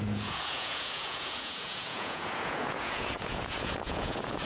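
Jet airliner's engines on a low landing approach: a loud rushing roar with a high whine, taking over from a low drone that cuts off about half a second in. Wind buffets the microphone with crackling in the second half.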